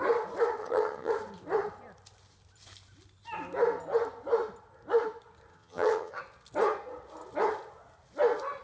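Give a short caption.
A dog barking: a quick run of about half a dozen barks.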